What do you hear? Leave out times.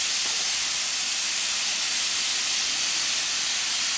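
Sandblasting nozzle spraying abrasive against concrete: a loud, steady hiss of compressed air and grit.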